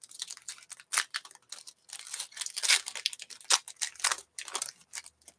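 Trading card pack wrapper being torn open and peeled off by hand: a string of irregular crinkling, crackly rustles, busiest around the middle.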